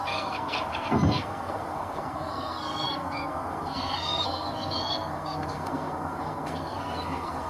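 Calls of a mixed flock of lapwings and gulls on open water: clusters of short, arching calls about three and four seconds in, over a steady hiss. A dull thump about a second in.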